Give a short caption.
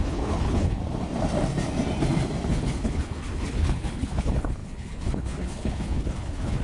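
CSX freight train's boxcars rolling past close by: a steady rumble thick with rapid wheel clicks over the rail joints.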